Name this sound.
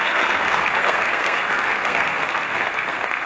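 applause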